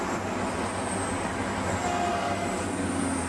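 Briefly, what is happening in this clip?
Virgin Voyager diesel multiple unit passing at speed: the underfloor diesel engines hum and the wheels rush on the rails.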